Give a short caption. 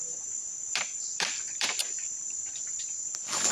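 Insects trilling steadily at a high pitch.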